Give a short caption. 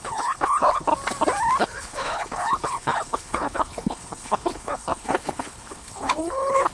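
A flock of backyard chickens clucking and calling continuously as they crowd in to be hand-fed.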